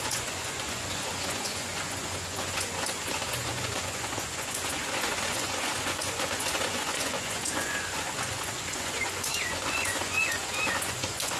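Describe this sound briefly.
Light rain falling steadily with scattered drop ticks, in its last stage, almost stopping.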